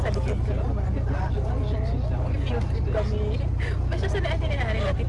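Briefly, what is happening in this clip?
Bus engine and road rumble heard from inside the passenger cabin: a loud, steady low drone, with voices chattering over it.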